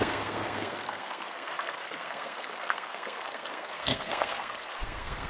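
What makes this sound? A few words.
stream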